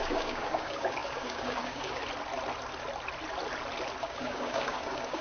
Soundscapes > Nature
A recording of water passing through a small tunnel.